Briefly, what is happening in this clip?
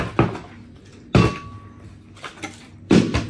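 A series of about six sharp knocks and clatters of hard objects striking a hard surface, irregularly spaced.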